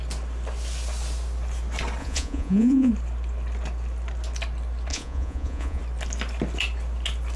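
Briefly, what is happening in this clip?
Close-up eating sounds.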